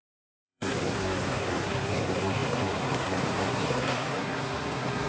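Husqvarna riding lawn mower engine running steadily. It comes in suddenly about a second in and drops slightly in pitch near the end.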